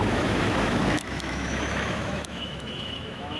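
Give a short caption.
SUV engines running as the cars pull away, mixed with a crowd's overlapping voices.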